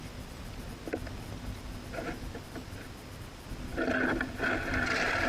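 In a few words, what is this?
skis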